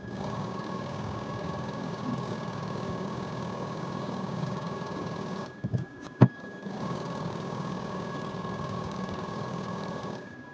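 Domestic electric sewing machine running steadily as it stitches a seam in two runs, about five seconds and then about three and a half seconds, with a short stop between them marked by a single sharp click.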